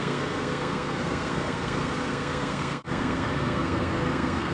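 Engines idling steadily, a low hum under a constant hiss. The sound drops out for an instant about three seconds in.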